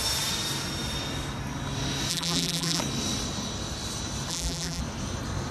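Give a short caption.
Twin 80 mm electric ducted fans of a Freewing F-14 Tomcat model jet, heard as a high whine over a rushing hiss as it flies overhead. The whine's pitch slides slowly as the jet passes.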